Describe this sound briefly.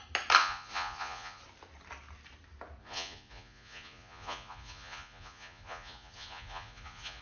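Small metal parts and hardware of a keypad deadbolt lock clinking and knocking as they are unpacked and handled, mixed with handling of cardboard and plastic packaging.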